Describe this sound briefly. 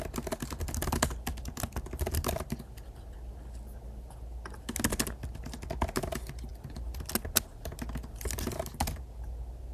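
Typing on a computer keyboard: a quick, irregular run of key clicks in bursts with short pauses.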